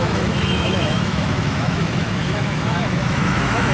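Steady roadside background noise with a low rumble, typical of traffic passing on a road, with faint voices of people talking nearby.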